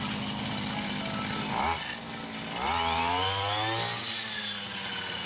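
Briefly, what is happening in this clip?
Petrol brush cutter with a fodder-harvester attachment cutting tall Co-4 fodder grass.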